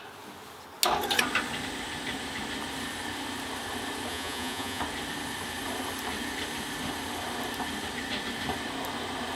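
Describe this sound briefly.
Benchtop drill press: a few sharp clicks as the bit is tightened in the chuck.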